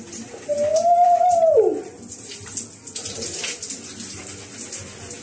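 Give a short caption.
Overhead shower head spraying water in a steady hiss.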